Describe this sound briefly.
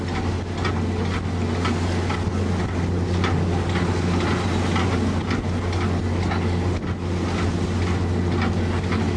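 Steady low drone of a passenger ferry's diesel engines heard from the open deck, with wind crackling on the microphone.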